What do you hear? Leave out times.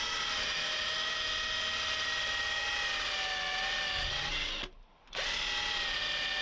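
Cordless drill spinning a 180-grit sanding disc on a backing pad against the curb-damaged edge of an alloy wheel rim. Its motor whines steadily in four runs.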